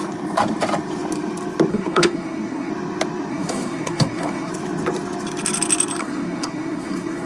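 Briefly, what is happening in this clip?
Brass shower valve body being worked onto the pipe stub by hand: squeaks, scrapes and sharp metal clicks.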